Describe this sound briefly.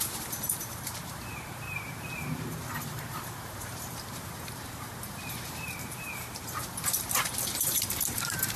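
Two small dogs play-fighting and chasing on a dry lawn with fallen leaves.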